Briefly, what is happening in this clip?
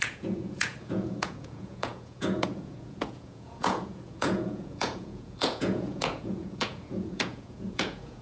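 Body percussion by one person.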